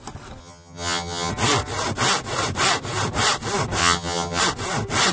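Hand pull saw ripping lengthwise along tongue-and-groove boards, cutting on the pull stroke. It is quiet at first, then from about a second in gives a steady rhythm of rasping strokes, about three a second.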